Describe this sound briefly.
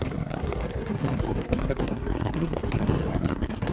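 Wind rushing over the microphone of a motorcycle-mounted camera at road speed, with the motorcycle's engine running underneath.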